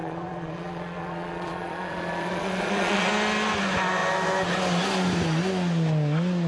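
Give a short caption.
Group N hill-climb car's engine pulling hard.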